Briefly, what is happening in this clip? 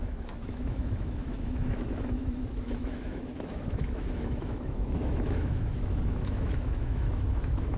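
Wind rushing over a GoPro's microphone and tyres rolling on a dirt trail as a mountain bike is ridden at speed.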